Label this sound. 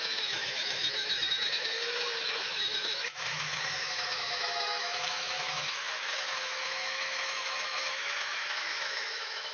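angle grinder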